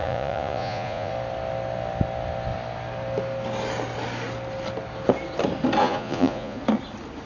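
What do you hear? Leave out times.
Cardboard rustling and scraping as a metal ammo can is unpacked from a shipping box, with clusters of sharp knocks and clicks from handling the box and can.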